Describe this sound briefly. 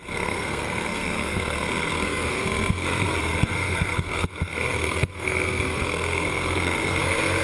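Racing kart's small single-cylinder engine running hard, recorded onboard, its pitch rising and falling through the corners, with frequent short crackles and dropouts.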